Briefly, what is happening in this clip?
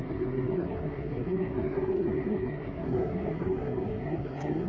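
Steady mechanical drone with a constant mid-pitched hum over a low rumble, unchanging throughout.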